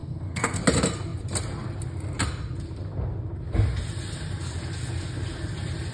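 Kitchen clatter: a few sharp knocks of cookware, then a steady hiss starts about three and a half seconds in.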